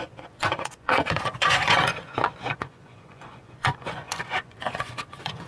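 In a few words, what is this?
side cutters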